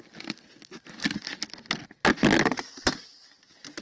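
Handling of a plastic tub of leftover biochar, the dry charcoal bits rattling and scraping inside it: a run of clicks and crackles, a louder scraping rush about two and a half seconds in, and a sharp knock just after three seconds.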